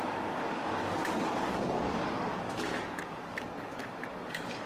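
A few light clicks and taps, with a brief swell of shuffling noise about two seconds in: handling noise as the camera is carried around the raised tailgate.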